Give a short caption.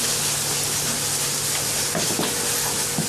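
Hands rubbing lard into flour in a mixing bowl: soft, crumbly scraping with a few light knocks against the bowl, over a steady hiss.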